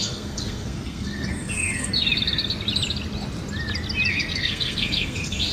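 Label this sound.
house sparrow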